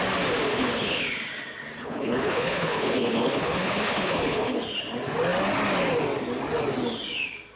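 Toyota Land Cruiser 80's 4.2-litre inline-six turbo-diesel revved up and down several times in loud surges, with a high whistle that falls away as the revs drop.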